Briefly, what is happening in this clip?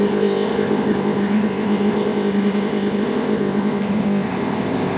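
An off-road 4x4 winching itself up a steep mud slope: one steady mechanical drone holding a nearly constant pitch, dipping slightly now and then.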